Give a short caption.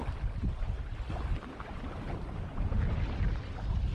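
Wind buffeting the microphone in uneven gusts, over small waves lapping at a lake shore.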